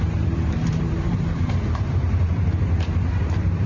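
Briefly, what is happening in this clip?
City road traffic: cars and motorbikes driving past, a steady mix of engine hum and tyre noise with no single loud event.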